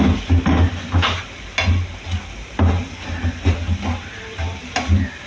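Wooden spatula stirring minced meat in a frying pan, with irregular clacks and scrapes against the pan.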